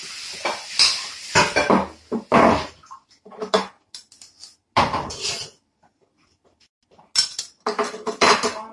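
A metal spoon clinking and scraping against a small ceramic dish as butter is scooped out, in a series of separate short clatters.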